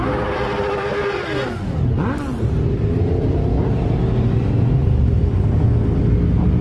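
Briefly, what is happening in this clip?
A large pack of motorcycles pulling away and riding slowly past in a parade, many engines running together in a dense steady drone.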